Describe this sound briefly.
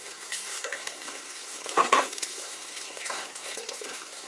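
Lamb liver and tail-fat kebabs sizzling on skewers over a charcoal barbecue, with a steady hiss and many small crackles and pops.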